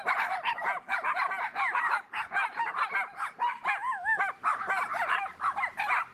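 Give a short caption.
Several poodles barking and yapping over one another almost without a break.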